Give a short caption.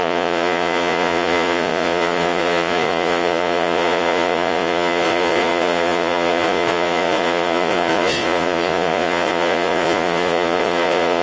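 Home-movie film projector running: a steady mechanical whir and clatter from the film transport.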